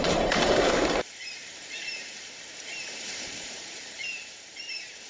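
A loud, even rushing noise like running water, with one sharp click about half a second in, cuts off abruptly a little over a second in. It leaves a faint hiss with a few short, high, bird-like chirps.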